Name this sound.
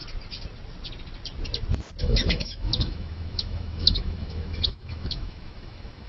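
hummingbird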